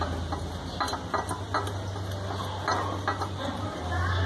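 Scattered light metallic clicks and taps as a bolt is fitted by hand into an engine mount bracket, over a steady low hum.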